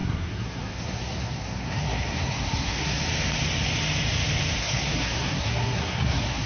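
Steady rushing hiss of a waterfall falling into a gorge, growing louder about two seconds in, over a low steady rumble.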